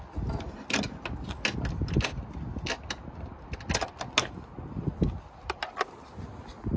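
Scattered sharp clicks and rattles of plastic mirror parts and a wiring connector being handled and pulled through a car door's wing-mirror mount.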